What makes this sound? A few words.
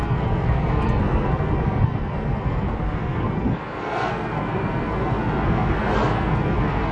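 car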